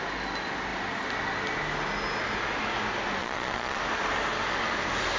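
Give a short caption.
Steady city street traffic, with vehicles passing.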